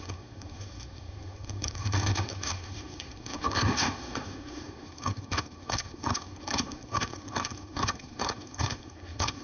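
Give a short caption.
Holtzman's Gorilla Survival neck knife slicing through half-inch twisted sisal rope on a wooden board.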